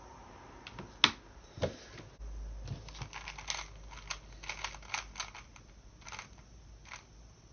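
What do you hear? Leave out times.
A 3x3 speedcube being turned by hand: bursts of rapid plastic clicking and clacking as its layers are turned, broken by short pauses, with a few louder knocks.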